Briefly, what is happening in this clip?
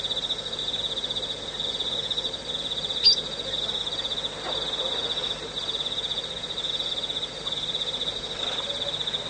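Night insects trilling in a steady, high, pulsing chorus.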